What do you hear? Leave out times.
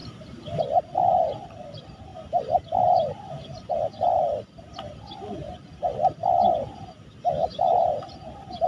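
Spotted doves cooing over and over in quick phrases of several notes, with short gaps between phrases. Faint chirps of small birds sound behind them.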